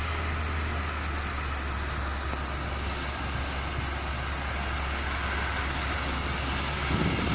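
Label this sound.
combine harvester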